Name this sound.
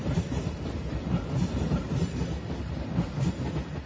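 train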